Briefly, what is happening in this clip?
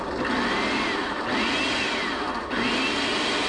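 Countertop blender puréeing a tomato sauce.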